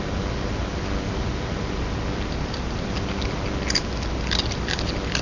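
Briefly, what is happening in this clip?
Siamese cat biting and crunching Doritos tortilla chips.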